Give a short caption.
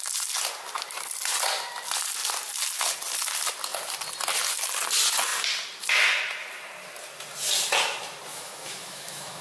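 Foam-bead slime (floam) squeezed and kneaded by hand, a dense run of crackles and pops as the beads are crushed.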